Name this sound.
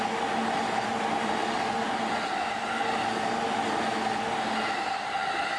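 train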